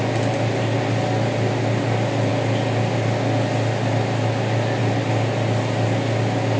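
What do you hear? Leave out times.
Steady hum of a running pedestal fan, with a faint click now and then.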